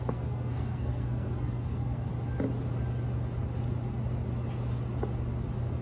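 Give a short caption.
A steady low machine hum.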